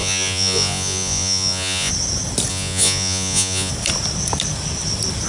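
Steady high-pitched insect trill, like crickets, that weakens about two seconds in. About five sharp clicks or knocks follow in the second half, the loudest about three seconds in.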